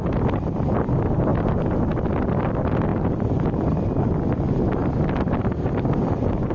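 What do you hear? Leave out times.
Wind buffeting the built-in microphone of a chest-mounted camera on a moving motor scooter: a steady, loud low rush with the scooter's small engine humming underneath.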